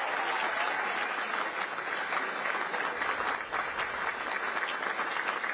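A large audience clapping steadily: dense, even applause that fills the hall.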